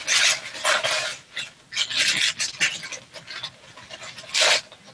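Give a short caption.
Pink tissue paper crinkling and rustling in the hands as the layers of a paper pom-pom flower are pulled apart one by one. It is a faint, irregular string of short crinkles.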